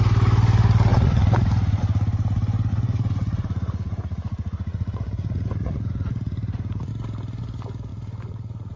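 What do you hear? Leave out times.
Motorcycle engine running under load on a rough dirt track, its note swelling and easing with the throttle.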